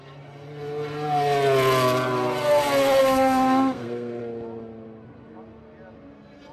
Unnamed Road, Derby, UK - british motorcycle grand prix 2007 ... motogp qualifying ...
british motorcycle grand prix 2007 ... motogp qualifying ... one point stereo mic to mini disk ...
England, United Kingdom